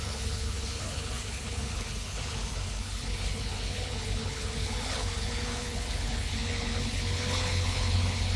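F11 4K Pro quadcopter drone flying overhead at a height, its propellers giving a steady insect-like buzz whose pitch wavers and drifts slightly upward.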